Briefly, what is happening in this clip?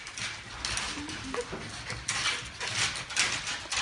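West Highland white terriers scrabbling and scuffling in a wooden pen.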